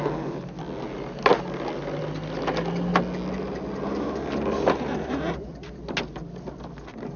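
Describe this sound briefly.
Camel-driven wooden mortar-and-pestle mill grinding millet seed for oil: a low, wavering grinding sound with occasional sharp knocks.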